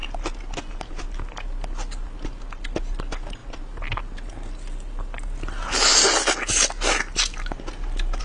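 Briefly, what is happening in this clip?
Close-up shrimp eating: the shell of a large red shrimp cracked, torn and peeled by hand, with crunching bites. A run of short snaps and crackles.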